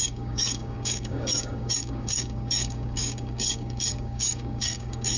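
Hand ratchet wrench worked back and forth in quick, even strokes, about three clicking bursts a second, as bolts are run down.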